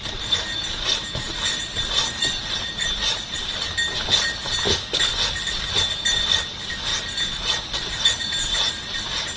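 Footsteps on a dirt-and-gravel portage trail with a Swift Keewaydin 15 canoe carried overhead: the hull and yoke knock and creak in time with each stride, about two steps a second. It stops abruptly near the end.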